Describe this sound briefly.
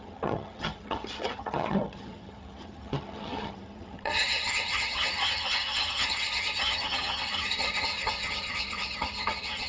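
Double-sided sharpening stone (axe puck) stroked quickly along the edge of a Rinaldi Calabria axe, honing a micro bevel: two long stretches of steady scraping.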